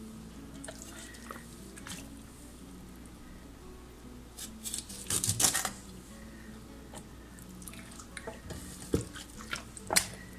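Kitchen knife cutting the tips off a raw chicken's wings on a wooden cutting board: faint clicks and knocks of the blade through the joint and against the board, with a louder crunching cluster about five seconds in and a few sharp knocks near the end.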